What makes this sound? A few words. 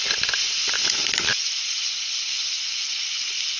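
waterfall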